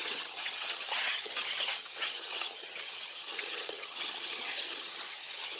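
Rustling and crackling in the leaves of the tree around a macaque, scattered short crackles over a steady high hiss.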